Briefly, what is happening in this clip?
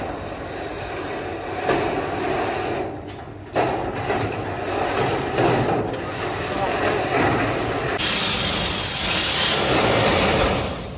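Handheld power drill driving screws into corrugated metal roof sheeting. The motor revs up and down in repeated bursts, its pitch rising and falling with each one.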